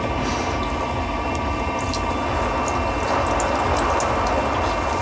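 Wet clay squishing under slippery hands on a spinning electric potter's wheel, over the wheel motor's steady hum. The clay is being pressed down to centre it, and it is still wobbling off-centre. The sound grows a little louder about three seconds in.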